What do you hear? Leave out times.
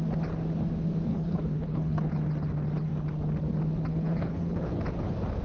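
Motorcycle engine running at road speed, with wind rushing over the microphone.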